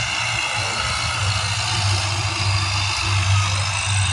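Steady low hum of an engine running, with an even hiss above it.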